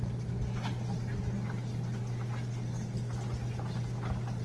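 Elliptical trainer being pedalled: light clicks and taps from its moving pedals and handles, irregularly spaced, over a steady low hum.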